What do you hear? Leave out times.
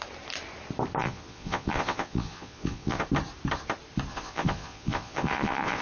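Marker writing on a whiteboard: quick irregular taps of the tip against the board, with a few longer scratchy strokes.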